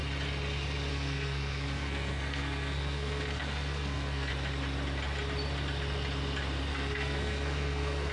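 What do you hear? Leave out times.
Log truck engine running steadily at an even low pitch.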